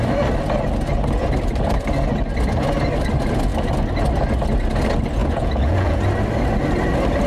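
Off-road racing 4x4's V8 engine running hard under load, heard from inside the cabin, with a steady din of rattles and mud and gravel thrown against the body.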